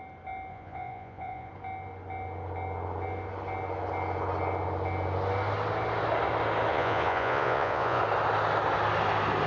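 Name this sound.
train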